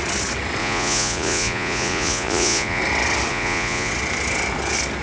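Soft rubbing noises close to the microphone, a short stroke every half second to a second, over a faint steady room hum.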